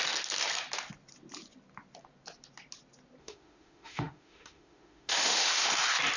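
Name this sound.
card pack wrapper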